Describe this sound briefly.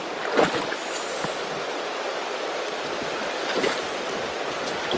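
Steady rush of flowing river water.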